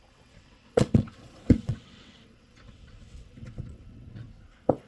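Sharp clicks and knocks of a plastic antenna mount being pushed and worked into the metal rear panel of a mini PC chassis: four in quick succession about a second in, softer handling rattle a little later, and one more click near the end.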